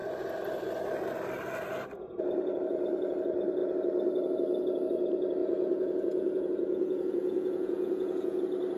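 Heng Long 1:16 RC Panzer III tank running: a steady electric drivetrain whine with a light track rattle, broken by a short dip about two seconds in.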